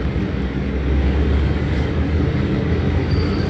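Tarot cards being shuffled by hand, with a couple of sharp clicks near the start, over a steady low rumble that swells in the middle and is the loudest sound.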